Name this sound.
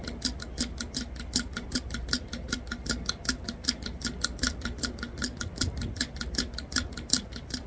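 pinecone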